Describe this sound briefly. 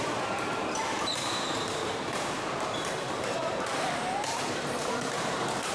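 Busy badminton hall: racquets hitting shuttlecocks on many courts as frequent sharp, irregular clicks, with short high squeaks from shoes on the court floor, over a steady murmur of players' and spectators' voices.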